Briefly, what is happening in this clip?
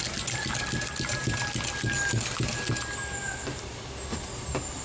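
Wire whisk beating eggs in a glass bowl.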